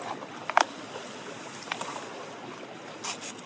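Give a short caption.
A few light clicks and taps of a spoon in a food pot.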